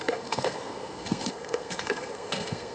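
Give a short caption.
Footsteps on a dry pine-forest floor, twigs cracking underfoot.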